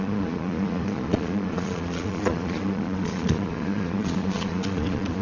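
Pokémon trading cards being handled and laid down on a playmat: soft paper rustles and three light taps, over a steady low hum.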